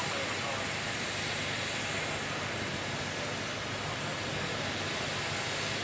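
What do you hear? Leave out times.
Parked Boeing 737 jet airliner running steadily, a continuous high-pitched whine over an even rumble.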